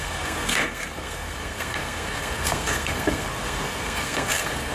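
Tin foil being handled as chopped food is packed into it: a handful of scattered sharp clicks and crinkles over a steady hiss.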